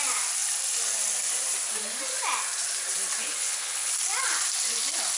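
Stingray and mullet pieces frying in a pan on a stovetop, sizzling steadily, with a few faint voices over it.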